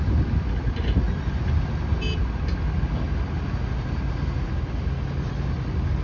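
Sumitomo SH250-6 hydraulic excavator's diesel engine running steadily under load as the machine swings a full bucket of soil. A brief high squeak comes about two seconds in.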